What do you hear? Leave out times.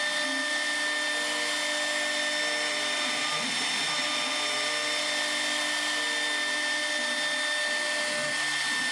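ShopBot Desktop CNC router's spindle running steadily with a high whine over the rushing of its dust collection while it cuts reeds into a walnut table leg turned in a rotary indexing head.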